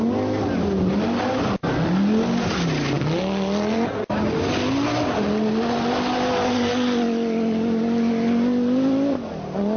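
Audi Quattro Group B rally car's turbocharged inline five-cylinder engine revving hard, its pitch climbing and dropping through the gears. Two sudden cuts break the sound about one and a half and four and a half seconds in, and another change comes near the end.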